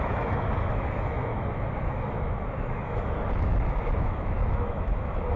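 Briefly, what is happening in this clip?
A train rolling past.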